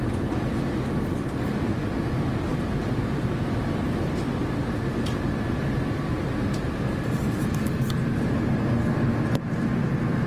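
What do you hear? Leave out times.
Steady cabin noise inside an Airbus A350-900 in flight: the low roar of its Rolls-Royce Trent XWB engines and the airflow over the fuselage, with a faint steady whine above it and a few small clicks from the cabin fittings.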